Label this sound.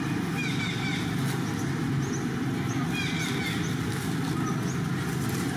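engine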